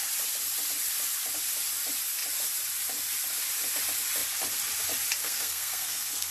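Chopped onion, garlic and green chilli frying in hot oil in a metal kadhai: a steady sizzle, with light scraping of a metal spoon stirring the pan. The onions are being sautéed as the base of a curry masala.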